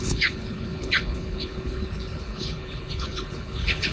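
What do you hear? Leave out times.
Small bird chirping in short, sharp calls that each drop quickly in pitch.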